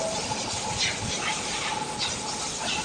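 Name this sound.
coil winding machine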